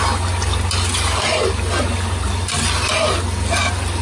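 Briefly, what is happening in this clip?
Long-handled spatula stirring a thick halwa mixture in a black wok, scraping against the pan in irregular strokes while the mixture sizzles as it fries in fat. A steady low hum runs underneath.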